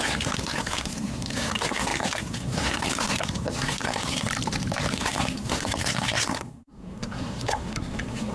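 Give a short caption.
Soaked red dirt crumbled by hand, lumps broken apart and crumbs dropping and splashing into a tub of muddy water, one stroke after another.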